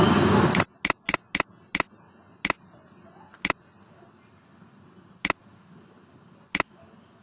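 Computer mouse clicking. A steady background hiss cuts off suddenly about half a second in. Then comes a quick run of about five sharp clicks, followed by single clicks one to two seconds apart.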